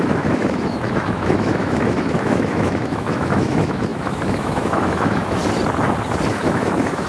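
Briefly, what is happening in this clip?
Wind rushing over a microphone held out of the window of a High Speed Train travelling at speed, with the train's steady running noise on the rails beneath it.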